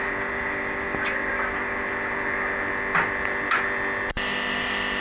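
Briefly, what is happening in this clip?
Steady electrical hum, with a scattering of small clicks and taps as a PCI network card is handled and pressed into its motherboard slot.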